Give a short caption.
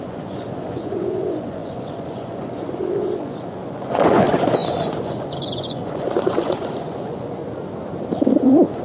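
Pigeons cooing off and on.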